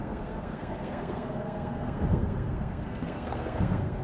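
Wind rumbling on the microphone over water lapping against the rocks of the shoreline, a steady noisy wash with no clear rhythm.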